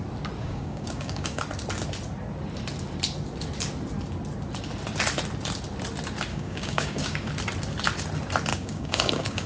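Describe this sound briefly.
Shiny wrapper of an NBA Hoops trading-card pack crinkling and tearing as it is opened by hand.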